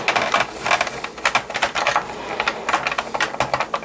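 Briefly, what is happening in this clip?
Small screwdriver turning screws into the plastic hull of a 1983 G.I. Joe Skystriker toy jet: quick runs of small clicks and plastic rattles, with short pauses in between.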